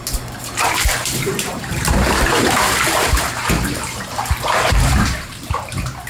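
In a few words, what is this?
bathtub water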